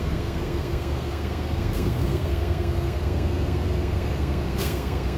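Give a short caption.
Transit bus under way, heard from inside the cabin: a steady low engine and road rumble with a faint steady hum.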